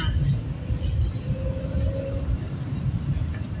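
Car interior rumble from the engine and tyres while driving slowly on a wet street, steady and low.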